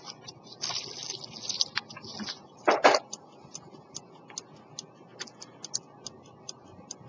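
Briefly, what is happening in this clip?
18th-century English fusee pocket watch with a verge escapement ticking: the restored movement running with rapid, even ticks.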